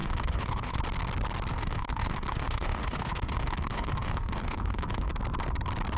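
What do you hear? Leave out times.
Loud, steady rumble and rattle of a vehicle riding down a gravel dirt track, picked up by a camera mounted on it, with constant clicking and jolting from the rough surface.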